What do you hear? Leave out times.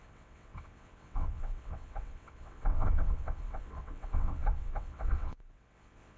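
Crackling, ticking clicks with low rumbling bumps, like something moving in dry leaf litter close to a trail camera's microphone.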